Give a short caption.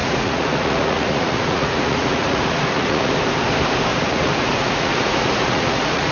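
Heavy Pacific Ocean surf breaking over rocky shore, a steady unbroken rush of white water.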